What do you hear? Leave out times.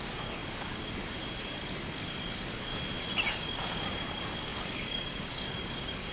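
Forest ambience: a steady hiss with a thin, steady high insect-like drone, a few short chirps and a few faint clicks.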